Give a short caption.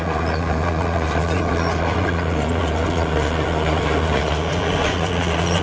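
Heavy diesel engine of earthmoving machinery running steadily.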